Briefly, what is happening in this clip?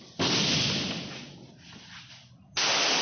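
Shot-timer start beep.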